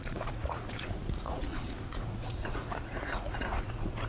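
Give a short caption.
Close-miked chewing and biting of Korean home-cooked food, with many small clicks throughout.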